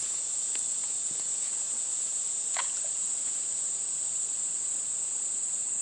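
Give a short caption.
A chorus of insects keeps up one steady, high-pitched drone, with a few faint clicks scattered through it.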